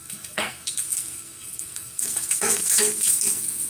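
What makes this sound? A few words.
frying bacon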